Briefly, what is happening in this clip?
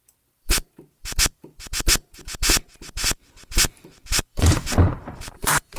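A glitchy kit of sampled found sounds plays back from a software drum sampler. It starts with short, sharp clicks and taps.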